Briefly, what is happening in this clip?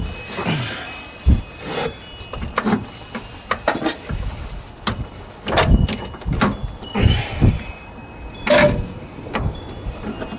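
Irregular clicks and knocks of hand tools and metal parts being handled at a truck's clutch master cylinder and its hydraulic line on the firewall.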